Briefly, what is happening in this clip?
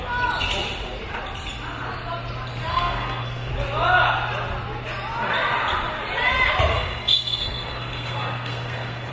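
Basketball bouncing on a hardwood gym floor during play, with players' and spectators' voices calling out in a large, echoing hall.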